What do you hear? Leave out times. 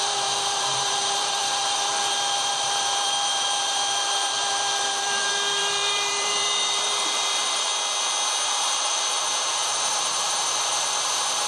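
Hand router used as a CNC spindle running at speed, its bit cutting a circular groove into a wooden board, with a high steady whine. Beneath it the Nema 23 stepper motors give a lower whine that rises and falls in pitch as the axes trace the circle.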